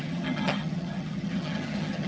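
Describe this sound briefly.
Jeep engine running at low revs with a steady drone as it crawls slowly through a rock slot.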